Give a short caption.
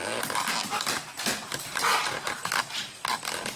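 Dogs at rough play: low growls and scuffling, with frequent sharp clicks and knocks of claws and paws on a wooden floor.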